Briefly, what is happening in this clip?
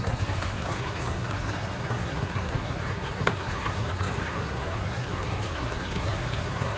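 Chicken deep-frying in a vat of hot oil: a steady, dense crackling sizzle of bubbling oil over a constant low hum.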